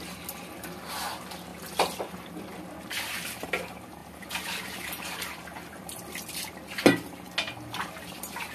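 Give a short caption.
Ground masala paste going into an aluminium pot of frying chicken: a wet, liquid sound with a few sharp clinks of metal against the pot.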